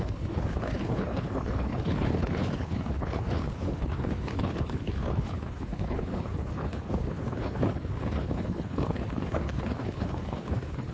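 Steady heavy wind buffeting the microphone of a rider on a moving motorcycle at road speed, with the bike's road and engine noise mixed in beneath it.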